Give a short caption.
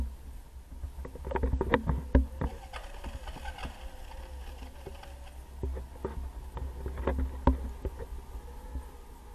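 Inline skates rolling over concrete.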